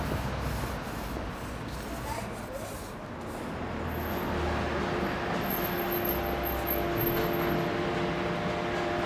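Street traffic noise with a low rumble, and a vehicle engine's steady hum coming in about three and a half seconds in.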